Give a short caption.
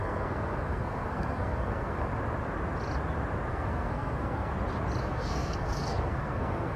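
Steady low outdoor background rumble.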